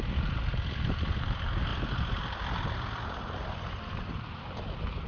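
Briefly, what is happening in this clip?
A Nissan Patrol SUV driving slowly past on a gravel road.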